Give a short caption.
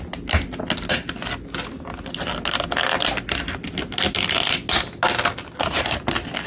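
Thin clear plastic bags crinkling and rustling in the hands, with irregular small clicks and taps of hard plastic action-figure parts.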